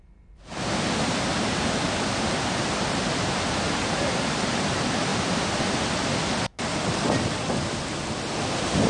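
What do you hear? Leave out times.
Rushing floodwater.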